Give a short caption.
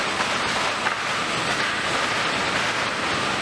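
L&M package saw cutting through a stacked bundle of lumber as it feeds along the conveyor.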